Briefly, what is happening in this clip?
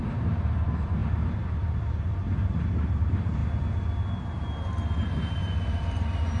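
Norfolk Southern intermodal freight train passing.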